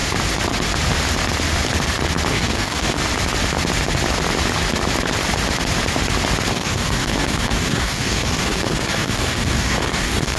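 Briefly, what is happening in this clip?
Steady rain falling, with many separate drops ticking sharply close by.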